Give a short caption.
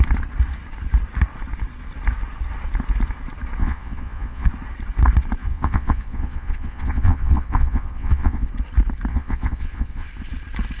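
A cyclocross bike jolting over a bumpy grass course, with an irregular run of rattles and knocks from the bike and camera mount and a low wind rumble on the microphone.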